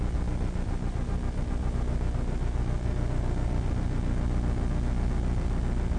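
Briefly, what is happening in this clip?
Steady low hum with an even hiss: room tone of the council chamber through its sound system.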